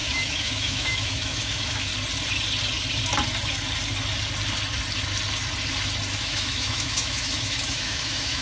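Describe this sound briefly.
Pork steaks frying in oil in a nonstick pan.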